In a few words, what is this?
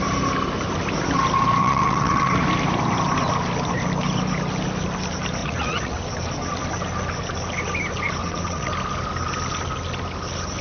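frog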